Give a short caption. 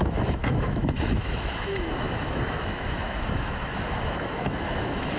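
Whitewater rapids rushing close by, with wind buffeting the microphone.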